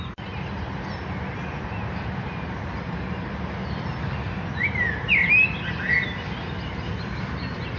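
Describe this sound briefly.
Outdoor ambience of steady low background noise with small birds chirping.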